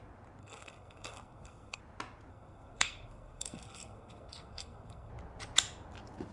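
Small metallic clicks and taps of a T-handle hex key and screw against an aluminium jig arm as the screw is fitted and tightened into a T-nut. Two sharper clicks stand out, one about two and a half seconds in and one near the end.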